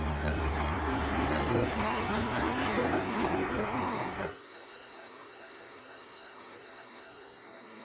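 A loud, steady rushing roar with a low drone underneath, which cuts off suddenly about four seconds in to a much quieter steady hiss. Two brief louder sounds come near the end.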